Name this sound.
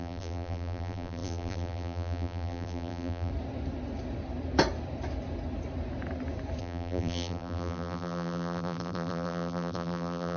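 hum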